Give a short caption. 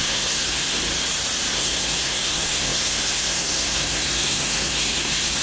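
Walk-behind petrol concrete floor saw running steadily with its diamond blade wet-cutting through a concrete slab: a constant engine drone under a loud, high grinding hiss from the blade in the concrete.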